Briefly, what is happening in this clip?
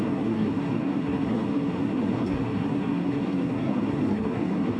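Steady in-cabin noise of an Airbus A320-200 on approach, heard from a seat beside the engine.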